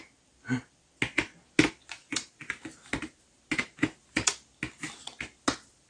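A run of sharp finger snaps, irregular, at about three a second.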